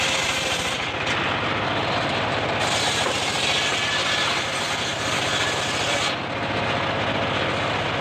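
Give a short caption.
Engine-driven homemade table circular saw ripping a mahogany log into boards: the engine runs steadily under a loud, continuous sawing noise. The high cutting noise eases off several times between passes, leaving the engine and the spinning blade.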